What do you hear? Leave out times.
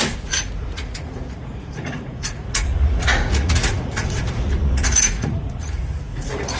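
Metal clamp hardware handled and clicked into place on an aluminium rail.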